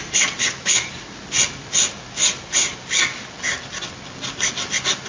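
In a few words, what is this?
marker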